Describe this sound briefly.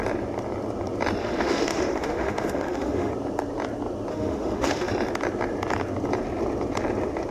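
Tyres rolling over a rough dirt road: a steady rumble with frequent rattles and knocks as the vehicle jolts over bumps and ruts.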